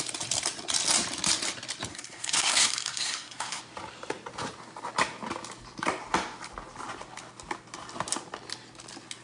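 Plastic shrink-wrap on a cardboard trading-card hanger box, crinkling and tearing in irregular rustles and sharp crackles as it is stripped off. Near the end the box's cardboard flap is pried open.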